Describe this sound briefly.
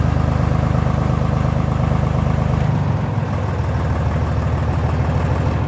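Deutz D4506's air-cooled four-cylinder diesel running at idle.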